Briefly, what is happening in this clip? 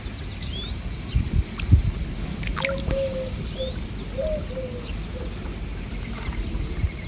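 Outdoor summer ambience: a steady high insect drone with scattered short bird chirps over a low rumble, broken by a few soft bumps.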